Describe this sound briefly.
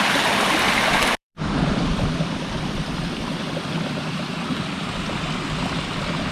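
Water at a river pool rushing steadily over rocks.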